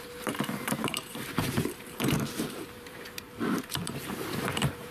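Handling noise as a freshly caught crucian carp is taken out of a landing net: several irregular sharp clicks and knocks with rustling between them, over a faint steady hum.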